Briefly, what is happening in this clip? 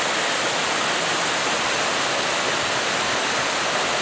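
Waterfall cascading over rocks and fallen logs: a steady, loud rush of falling water.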